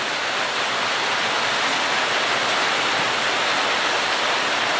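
Steady loud hiss of food sizzling and steaming in a large pot over a wood fire, with its lid off.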